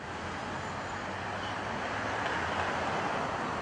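Steady road traffic noise from vehicles on a city street, a rushing hiss that swells slightly in the middle as a vehicle passes.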